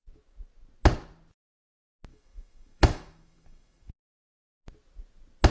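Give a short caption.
Hammer blows.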